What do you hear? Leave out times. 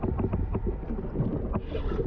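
Muffled underwater sound picked up by a submerged camera: a steady low rumble, likely the boat's running engine heard through the water, with dense crackling and knocks of water against the housing.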